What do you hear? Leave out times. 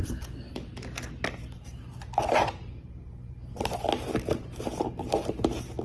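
Chewing a mouthful of cornstarch: a dense run of small, crisp crunches.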